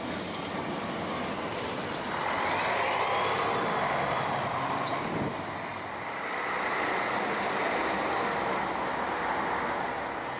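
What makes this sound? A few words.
tram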